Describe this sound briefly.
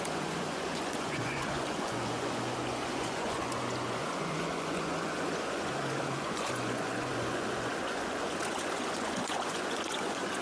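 Shallow, stony stream running steadily over rocks.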